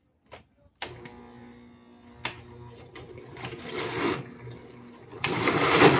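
Oster blender motor starting sharply about half a second in and running at a low speed with a steady hum and a few sharp knocks, chopping tomatoes and onion in water. Near the end it is switched to a higher speed and becomes much louder as the mix is puréed.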